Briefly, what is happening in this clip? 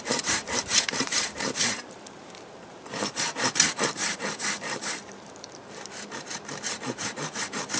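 Folding hand saw cutting through a dry, dead standing tree trunk about three inches thick, in quick back-and-forth strokes.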